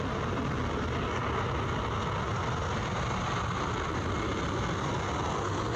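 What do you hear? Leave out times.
Boeing 767-300 freighter's twin General Electric CF6-80C2 turbofans at high thrust on the takeoff roll: a loud, steady jet roar and rumble.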